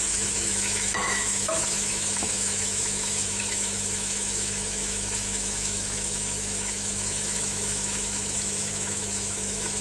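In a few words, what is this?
frying food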